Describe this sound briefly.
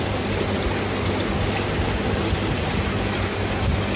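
Steady hiss of falling or running water.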